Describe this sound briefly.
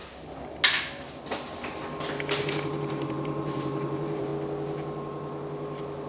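A few sharp clicks and knocks.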